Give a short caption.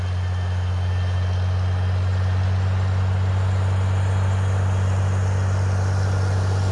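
Farmall 756 tractor engine running steadily while the tractor works snow with its blade.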